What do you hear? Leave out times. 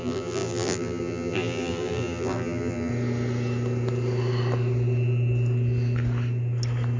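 Steady electric hum of a hot tub's jet pump motor running.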